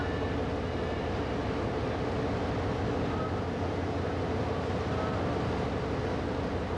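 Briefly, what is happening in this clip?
Steady low drone of a passenger ship's engine heard from the open deck, with faint voices now and then.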